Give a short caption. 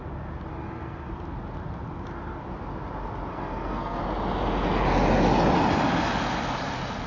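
Heavy trucks, Volvo FH and Scania tractor units among them, drive past on a wet road.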